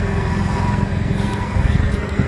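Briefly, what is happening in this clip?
Steady low rumble with a faint steady hum, the sound of road traffic heard from afar, with a few small knocks.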